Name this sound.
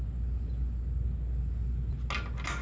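wrench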